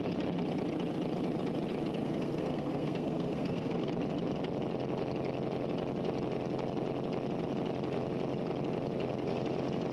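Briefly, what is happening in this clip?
The Sky Car helicopter's engine running, driving its reciprocating flat-disc propeller through a chain and transmission.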